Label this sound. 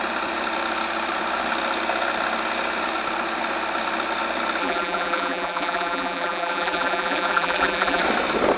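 excavator engine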